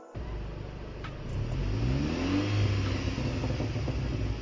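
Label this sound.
car engine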